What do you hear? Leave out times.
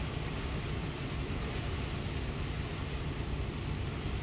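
Steady drone of a car driving at highway speed in a heavy downpour, heard inside the cabin: low road and engine rumble under a constant hiss of rain on the car.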